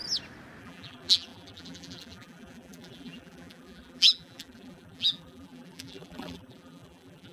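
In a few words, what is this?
sparrow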